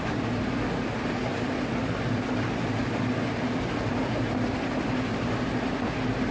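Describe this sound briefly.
Steady mechanical hum of a room fan or air conditioner.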